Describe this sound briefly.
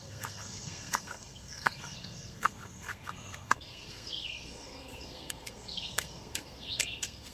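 Small birds chirping repeatedly, with irregular sharp clicks and taps scattered throughout, a few of them louder than the rest.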